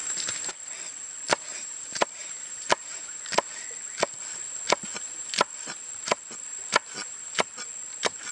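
Large kitchen knife slicing a green chili on a wooden chopping block, each stroke ending in a sharp knock of the blade on the wood. The chops come at a steady, even pace, about one every 0.7 seconds, some eleven in all.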